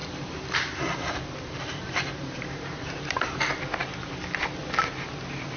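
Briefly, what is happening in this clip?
Fingers rubbing inside a cat's ear and through its fur, close to the microphone: soft rustling with scattered short clicks.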